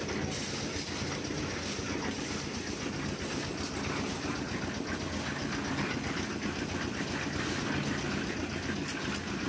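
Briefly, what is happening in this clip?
Hopper-fed concrete mixer running steadily, its motor humming and its drum turning with a continuous rattling clatter.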